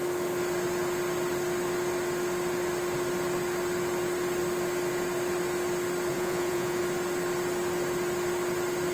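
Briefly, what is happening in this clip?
Siemens Simodrive 611 drive on a repair test rig, running under test: a loud, steady machine whir with a strong steady hum-tone.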